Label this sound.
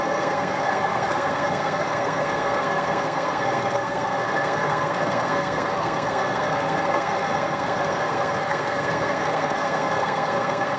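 lathe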